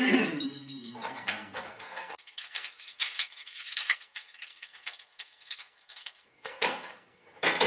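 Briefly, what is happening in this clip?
Metal clinking and rattling as a homemade pot-simmering support, short metal tubes strung on a wire ring, is handled and set onto a propane camp stove's metal grate. There are many light clinks and knocks.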